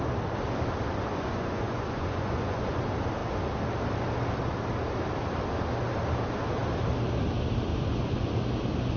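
Steady rushing of water below a dam, with a steady low hum underneath. The higher part of the rush thins a little near the end.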